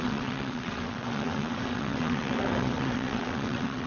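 Open-microphone noise on a web-conference audio feed: a steady hiss with a constant low hum underneath.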